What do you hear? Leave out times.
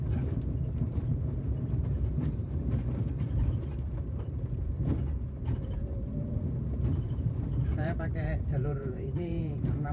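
A 2007 Daihatsu Terios TX running on the road, heard inside the cabin as a steady low rumble of engine and road noise. A voice wavers along over it.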